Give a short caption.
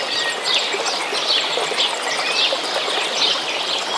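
A stream running over rocks in a steady rush, with small birds chirping busily throughout and an occasional higher call.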